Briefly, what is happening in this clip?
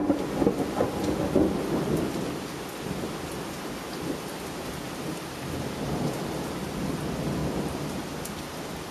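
Thunder rolling over steady rain.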